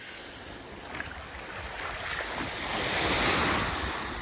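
Small waves breaking and washing up on a sandy beach, swelling to a peak about three seconds in, with wind rumbling on the microphone.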